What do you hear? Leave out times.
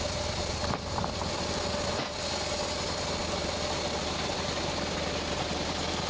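Vertical band sawmill running steadily, its blade cutting teak logs, with a low hum from the drive under the blade noise.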